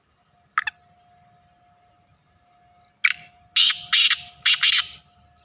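Black francolin (kala teetar) calling: one short note about a second in, then its harsh call of five loud notes in quick succession in the second half.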